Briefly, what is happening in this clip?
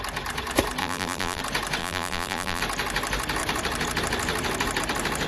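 Consew walking-foot cylinder-bed industrial sewing machine running steadily, stitching through thick canvas with a rapid, even clicking rhythm.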